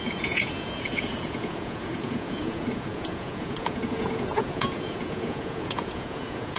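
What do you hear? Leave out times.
Scattered sharp metallic clicks and taps of a soldering iron and small tools against a speaker's frame and solder terminals while its lead wires are desoldered.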